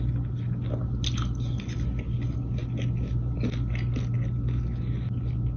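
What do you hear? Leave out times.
Close-up chewing and crunching of salad greens, with many small sharp clicks as the plastic fork picks through the bowl, over a steady low hum.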